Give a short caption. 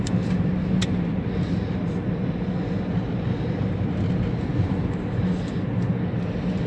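A car driving at low speed, heard from inside the cabin: a steady engine hum with tyre and road noise, and a few light clicks.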